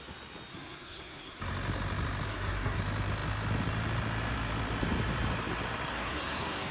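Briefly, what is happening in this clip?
Turbocharged Isuzu inline-four diesel of a longtail drag boat running hard at speed, its high turbo whistle climbing, falling away and climbing again over the rush of water and wind.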